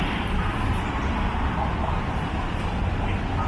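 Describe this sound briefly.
City road traffic: a steady rumble of passing vehicles.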